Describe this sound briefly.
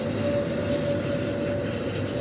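Boeing 737 jet engines running on the runway.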